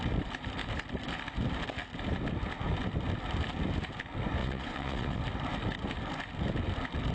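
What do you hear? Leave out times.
Wind buffeting the microphone of a camera mounted on a racing bicycle at about 24 mph: a loud, steady rumble that flutters rapidly, mixed with tyre and road noise.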